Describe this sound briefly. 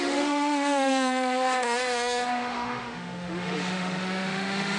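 Rally car engines running hard on a hill-climb stage.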